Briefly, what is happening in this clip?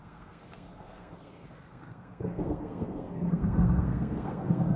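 Steady heavy rain.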